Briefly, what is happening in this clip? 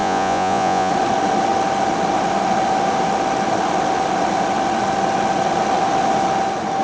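Milling machine running, cutting a radius along the straight edges of a workpiece, with a steady high-pitched whine over an even machining noise.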